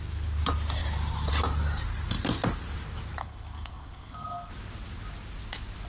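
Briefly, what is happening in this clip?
Kitchen knife tapping against a wooden cutting board while slicing vegetables: a dozen irregular sharp clicks.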